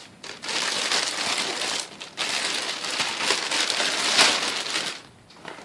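Thin clear plastic bag crinkling as hands pull it open and off a mask. There is a short break about two seconds in, and the sound dies down shortly before the end.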